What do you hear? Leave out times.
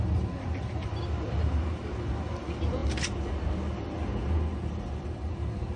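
Interior running noise of a Toden Arakawa Line 7000-series tram under way, heard from the front of the car: a steady low rumble from the motors and wheels.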